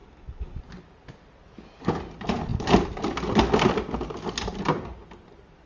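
Refrigerator being opened and a can taken out: a few clicks, then a dense run of clinking and rattling from bottles and cans in the fridge that lasts about three seconds, then one sharp click near the end.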